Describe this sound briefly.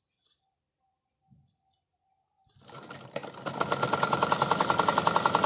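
Usha sewing machine stitching a line of basting stitches through layered fabric.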